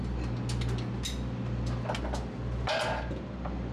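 Several sharp metallic clinks and clanks from tie-down hardware being worked loose under a pulling tractor, the loudest about three seconds in, over a steady low hum.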